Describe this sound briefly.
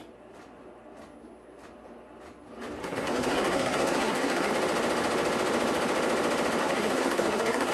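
Six-head Tajima TFMX-SC1506 commercial embroidery machine starting up. A few separate clicks come first.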